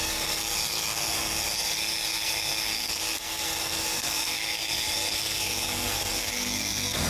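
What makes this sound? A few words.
motor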